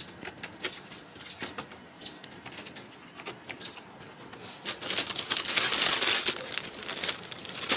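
Kittens scrabbling on a carpeted, sisal-wrapped cat tree: scattered light claw clicks and scratches, with a louder stretch of rustling and scratching about halfway through and a sharp click shortly after.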